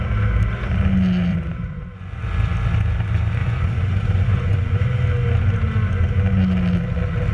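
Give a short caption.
Mazda MX-5 race car's four-cylinder engine at racing speed, heard from an onboard camera; its pitch drops and climbs back again and again as the driver brakes, changes gear and accelerates through corners.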